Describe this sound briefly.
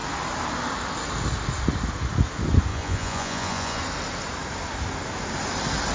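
Road traffic passing.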